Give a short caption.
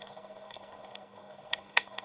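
Screwdriver tightening the screws that hold the power transistors to a car subwoofer amplifier's metal chassis.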